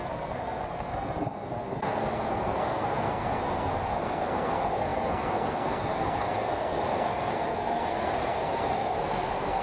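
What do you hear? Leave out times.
Vehicles driving through deep floodwater on a road: a loud, steady rush of churning, splashing water with traffic noise.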